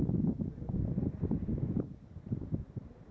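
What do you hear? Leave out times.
Wind buffeting the camera microphone.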